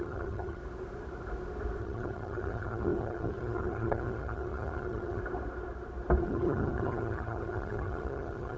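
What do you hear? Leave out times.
Muffled rush of water along the hulls of an A-class catamaran sailing, with wind rumbling on the microphone and a few knocks.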